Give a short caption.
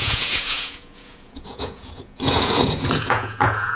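Steel wool rubbed in quick back-and-forth strokes over a stained wooden awl handle, a fast scratchy rasping.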